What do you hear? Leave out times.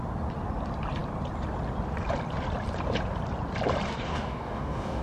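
Hooked carp splashing and thrashing at the surface as it is played in close to the bank.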